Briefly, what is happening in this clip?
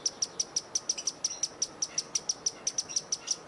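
Sparkling violetear hummingbird singing.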